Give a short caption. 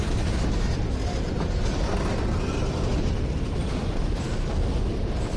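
Empty freight train of steel boxcars rolling past, a steady rumble of wheels on rail with occasional knocks.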